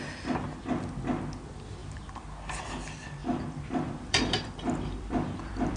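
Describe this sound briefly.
A metal spoon clinks and scrapes against a steel serving bowl of curry, with a few sharp clicks.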